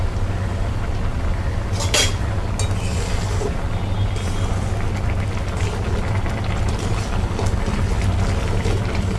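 Milk and grated bottle gourd bubbling at a boil in a steel pan, over a steady low hum. There is a sharp clink about one and a half seconds in.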